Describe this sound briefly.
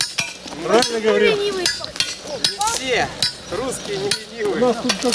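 Hand tamper and rake striking and scraping crushed-stone gravel.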